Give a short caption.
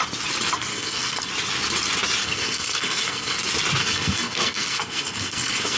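Electric cat toy (Catch Me If You Can 2) running: its motor whirs and its wand scratches and rattles under the fabric cover.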